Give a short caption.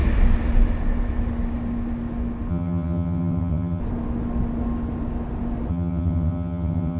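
Shinkansen trains passing through the station at high speed.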